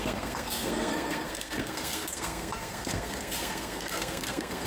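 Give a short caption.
Semi-automatic crash-lock-bottom folder-gluer running: a steady machine hum under a continuous clatter of clicks and knocks.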